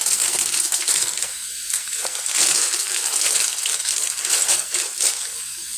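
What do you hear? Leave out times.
Hot chicken juice sizzling in a pot as fresh spinach leaves are dropped in and begin to wilt, with a plastic bag crinkling. The sizzle swells and eases several times.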